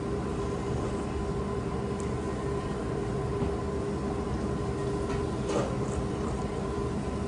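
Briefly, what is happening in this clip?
Steady droning hum of a ramen shop's room noise, with a few faint clicks from a spoon and chopsticks on the ceramic bowl.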